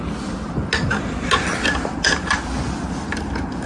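A handful of sharp clicks and taps, about five, the loudest a little past the middle, as a small portable air compressor is grabbed and shifted by hand.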